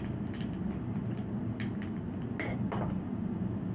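A spoon clinking and scraping against a bowl and side dishes as toppings are spooned onto shaved ice, light scattered clicks with two louder clinks about two and a half and three seconds in.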